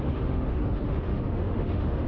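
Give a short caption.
Car engine and road noise heard while driving, the engine note rising and falling several times as the speed changes.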